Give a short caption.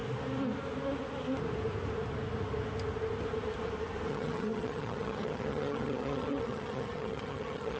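Honey bees buzzing in a steady, wavering drone over an opened hive as frames are lifted out.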